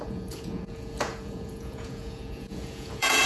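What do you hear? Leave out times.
Spoons scraping and clinking against a large plate as jollof rice is scooped up, in about a dozen irregular strokes.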